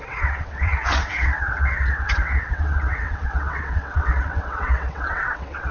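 A rapid series of short, rasping animal calls, repeating a few times a second. A brief swish comes about half a second in, and a single click a second after that.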